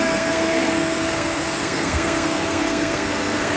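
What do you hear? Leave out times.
Fini Plus 20 15 kW rotary screw air compressor running steadily under its newly fitted control unit.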